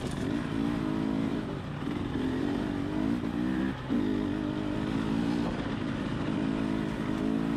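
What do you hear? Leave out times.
2023 TX300 two-stroke dirt bike engine being ridden, its pitch rising and falling again and again as the throttle is opened and closed.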